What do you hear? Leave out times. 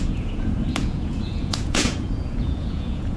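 Wood fire crackling under a cooking pot.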